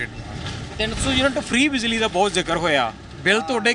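Conversational speech inside a bus, over the low, steady rumble of the bus's engine, strongest in the first second or so.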